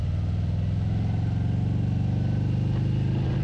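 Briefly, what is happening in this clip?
Vehicle engine running under way, with wind noise on the microphone.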